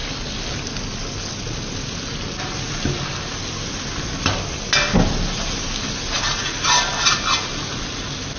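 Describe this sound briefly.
Prawn and coconut-milk curry sizzling in a pan while a metal ladle stirs it.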